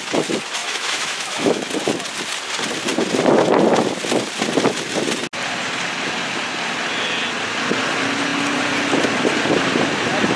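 Outdoor background noise: wind on the microphone and indistinct crowd sound, with irregular bursts in the first half. It drops out briefly about halfway through, then goes on as a steadier hiss.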